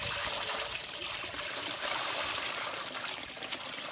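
Muddy water carrying eels and small fish pouring from the mouth of a large clay pot into a metal basin that already holds water: a steady splashing gush.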